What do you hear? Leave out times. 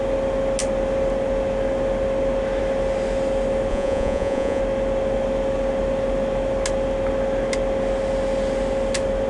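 Steady electrical whine from a pipe inspection camera system, with about ten sharp clicks at irregular intervals as the camera is pushed along the pipe.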